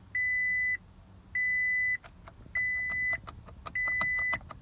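Toyota Tacoma's dashboard warning chime with the ignition on: a steady high beep about two-thirds of a second long, repeating four times about every 1.2 seconds, with faint clicks between the beeps.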